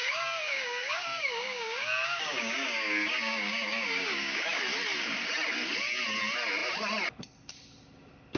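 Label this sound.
cut-off tool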